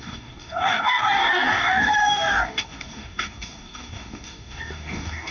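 A rooster crowing once, a loud call of about two seconds that begins nearly a second in and drops in pitch at the end.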